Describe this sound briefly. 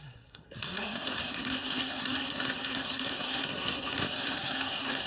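Burromax TT350 electric mini bike's 500-watt motor spinning the rear wheel through its chain drive, a steady whine with chain noise and a hiss of aerosol chain lube being sprayed on the dry chain.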